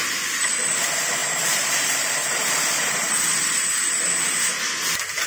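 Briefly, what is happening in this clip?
Everen EE-CSA-500 continuous spring assembly machine running as it assembles mattress coil springs.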